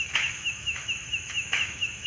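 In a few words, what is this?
animal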